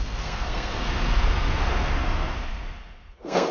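A loud, noisy rumble with a heavy low end that fades away over about three seconds, then a short, sharp burst of noise near the end.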